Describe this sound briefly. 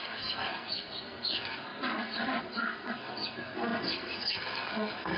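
A lost baby chick peeping.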